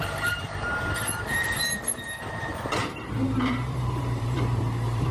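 Caterpillar D10T crawler bulldozer climbing onto a lowboy trailer: its steel tracks squeal and clank. The steady low drone of its diesel engine comes up about three and a half seconds in.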